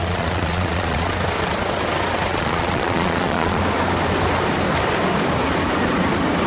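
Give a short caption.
Light helicopter's engine and rotor running on the ground: a loud, steady drone with a low hum.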